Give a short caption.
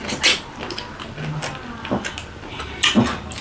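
Close-up eating sounds of chewing fried tilapia and raw vegetables by hand: many irregular lip smacks, mouth clicks and crunches.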